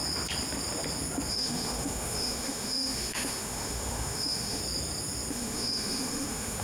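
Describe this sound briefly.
Crickets chirping steadily in a thin, high, pulsing trill.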